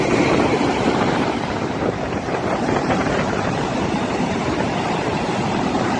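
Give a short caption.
Heavy sea surf breaking and washing up a sandy beach.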